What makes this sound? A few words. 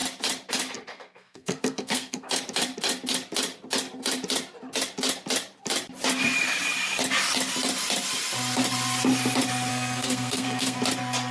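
nail gun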